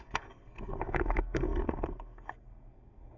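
Handling noise from a webcam being repositioned: a quick run of clicks, knocks and scraping on the microphone with a low rumble in the middle, stopping about two seconds in, after which only a quiet room hum is left.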